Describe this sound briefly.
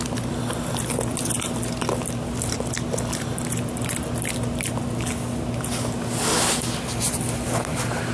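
Boston terrier chewing a raw carrot, a run of irregular sharp crunches as its teeth break the carrot.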